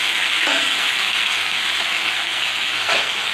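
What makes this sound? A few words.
frying pan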